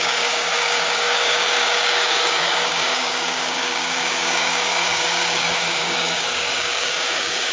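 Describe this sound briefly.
Handheld electric polisher running steadily with a small foam pad, buffing finishing polish into a plastic headlight lens, with a steady motor whine.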